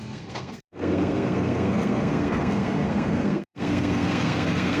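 Steady hum inside a jet airliner's cabin, then, after about a second, a louder steady roar of jet airliner and ramp noise, with a low drone under it, that breaks off once briefly near the end.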